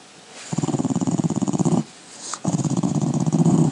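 Dog growling while being petted: two long growls, one starting just under a second in and the other about halfway through. Each lasts over a second and is given as a playful 'good morning' greeting.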